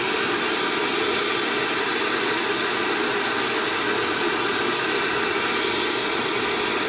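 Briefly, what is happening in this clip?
Hose-fed brass hand torch burning with a steady flame: an even, unbroken rushing hiss of burning gas.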